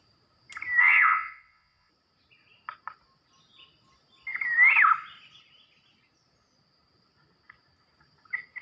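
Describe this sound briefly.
Black-naped oriole calling.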